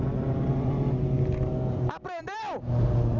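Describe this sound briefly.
Motorcycle engine running at a steady pitch while riding, with wind noise on the microphone.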